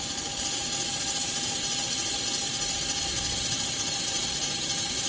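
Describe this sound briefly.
Hankook CNC lathe turning a ductile iron roll: the insert cutting steadily, a high-pitched whine with several steady tones over the machine's running noise.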